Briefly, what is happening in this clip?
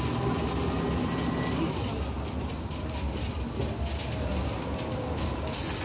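Cabin noise of a Hong Kong double-decker bus on the move: a steady low engine and road rumble with a whine that glides up and down in pitch as the bus changes speed, plus occasional rattles.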